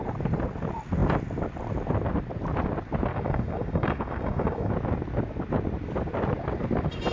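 Wind buffeting the microphone of a camera carried on a moving bicycle, a loud continuous rumble with constant gusty thumps. A brief high-pitched ringing tone sounds about seven seconds in.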